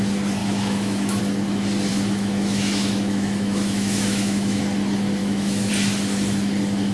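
A steady low electrical hum from a running appliance, with faint soft hissy swishes every second or two.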